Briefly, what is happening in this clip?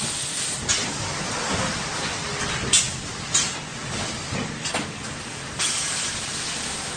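Automatic high-frequency PVC welding machine running: a steady mechanical din with many sharp clacks and several short bursts of hissing air.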